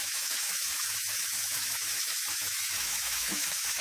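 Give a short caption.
Saltfish with onions, bell peppers and tomatoes sizzling steadily in oil in a frying pan.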